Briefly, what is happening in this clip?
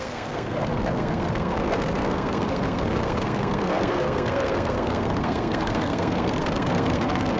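Two sharp bangs.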